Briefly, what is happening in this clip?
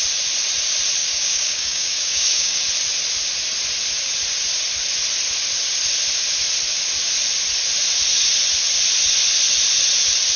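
Iwata HP-CS Eclipse airbrush spraying candy paint.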